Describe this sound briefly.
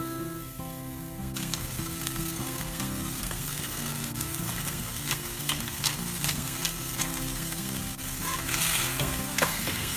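Pork heart sizzling in hot oil in a frying pan.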